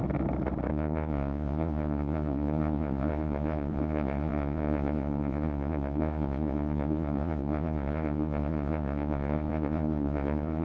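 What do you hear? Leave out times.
Engine of a ride-on snow vehicle running steadily under way.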